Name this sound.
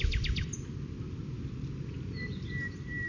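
birds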